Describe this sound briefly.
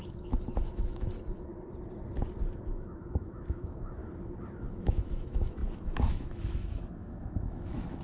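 Small birds chirping faintly in the distance over a low rumble, with a faint steady hum and scattered light clicks and knocks.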